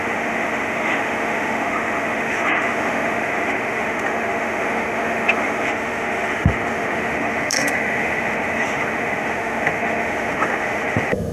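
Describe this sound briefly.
Scania truck's diesel engine idling steadily.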